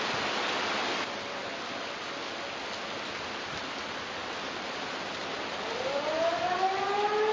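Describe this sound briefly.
A steady rush of storm rain and wind.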